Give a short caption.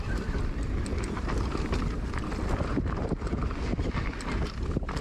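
Electric mountain bike riding fast down a dry, dusty dirt trail: tyres rolling and skidding on loose dirt, wind buffeting the microphone, and a steady run of knocks and rattles from the bike over bumps.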